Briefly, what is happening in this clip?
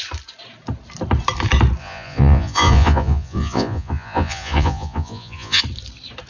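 Metal spoon stirring a thick mayonnaise salad in a cut-glass bowl: soft wet mixing sounds with irregular scrapes and clinks of the spoon against the glass.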